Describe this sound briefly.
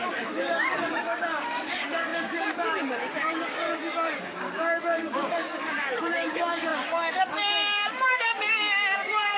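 Women's voices amplified through handheld megaphones, talking over the chatter of a crowd.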